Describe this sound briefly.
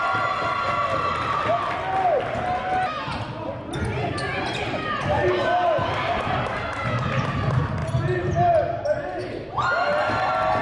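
Live basketball game sound: a ball dribbling on a hardwood court amid continuous court noise, with players and spectators calling out.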